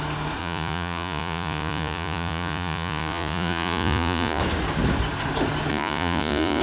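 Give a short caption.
Mack LR garbage truck's diesel engine running as its Curotto Can arm is worked by hydraulics.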